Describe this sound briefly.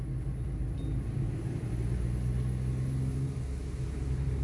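Car engine and road noise heard from inside the cabin while driving: a steady low rumble, the engine note shifting a little.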